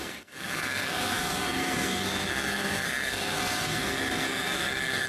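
Electric dog clippers running with a steady hum as they cut through a puppy's coat; the sound drops out for a moment about half a second in, then carries on.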